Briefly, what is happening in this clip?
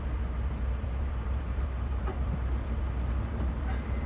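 Diesel train's engine running at a station, a steady deep rumble.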